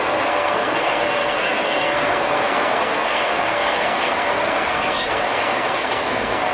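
YDM4 metre-gauge diesel-electric locomotive running steadily as it rolls slowly past close by.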